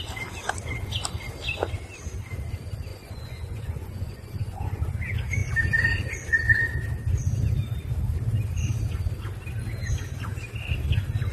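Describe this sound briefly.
Forest ambience: birds chirping in short, repeated high calls over a steady low rumble.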